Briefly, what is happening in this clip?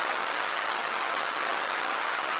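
Steady rain falling on wet concrete ground, an even hiss.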